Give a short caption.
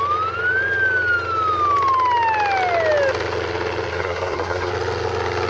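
Helicopter flying low, its rotor and engine making a steady hum.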